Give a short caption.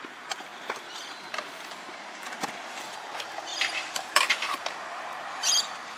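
Stunt scooter rolling on concrete skate park ramps, with irregular sharp clacks of the deck and wheels knocking and landing on the concrete, over a steady murmur of voices.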